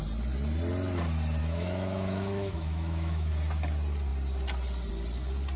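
Off-road 4x4's engine revving up in two pulls about half a second in, then running steadily at high revs.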